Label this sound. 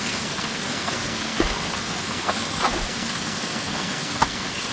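rain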